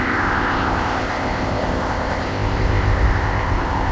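Outdoor road traffic noise: a steady rushing with a low rumble that grows louder past the middle, as a heavier vehicle approaches.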